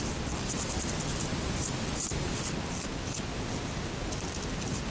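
Toothbrush bristles scrubbing soap mixture onto hydrangea leaves and stem: an irregular run of short, dry, scratchy brush strokes over a steady low hiss. The sharpest strokes come around the middle.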